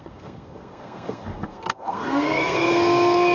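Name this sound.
vacuum cleaner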